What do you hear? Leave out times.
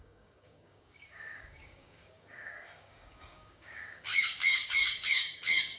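Parrot squawking: a few faint short calls.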